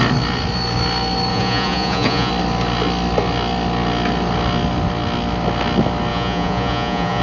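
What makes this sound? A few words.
condensing unit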